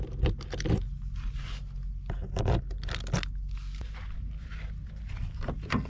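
Footsteps on dry grass and scraping handling noise, with several sharp clicks as a motorhome's locker latch and cab door handle are handled; the sharpest click comes about five and a half seconds in. A steady low wind rumble lies underneath.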